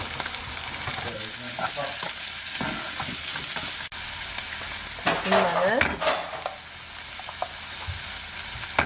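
Chopped onion, green onion and meat sizzling as they stir-fry in a nonstick pan. A wooden spatula scrapes and knocks against the pan, loudest about five and a half seconds in.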